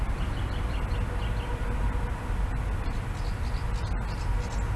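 Uneven low outdoor rumble with a faint steady hum, and two short runs of quick, faint high chirps, one about a second in and one past the middle.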